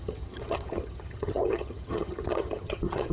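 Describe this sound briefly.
Close-miked eating sounds: wet chewing and mouth smacks on thick Chinese glass noodles in spicy sauce and a big bite of gimbap.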